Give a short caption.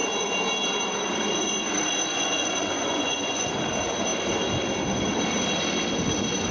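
Aérospatiale SA 315B Lama helicopter with its Turbomeca Artouste turboshaft running at flight power as it flies off with a slung Bambi bucket.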